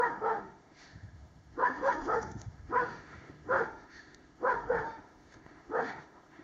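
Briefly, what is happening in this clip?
Black schnauzer barking in short calls, about fifteen in all, often two or three in quick succession with pauses between.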